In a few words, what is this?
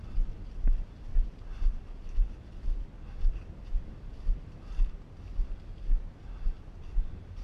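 footsteps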